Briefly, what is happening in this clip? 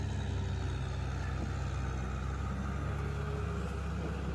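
Kubota M6040SU tractor's diesel engine running steadily while the tractor pushes and tills through wet mud.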